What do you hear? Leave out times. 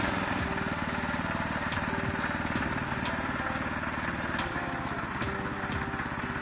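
STIHL MH 700 power tiller's single-cylinder four-stroke petrol engine running steadily on its first start after assembly.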